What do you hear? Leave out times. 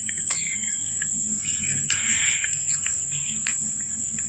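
A steady, high-pitched insect drone, with scattered bird chirps and a few faint clicks over it.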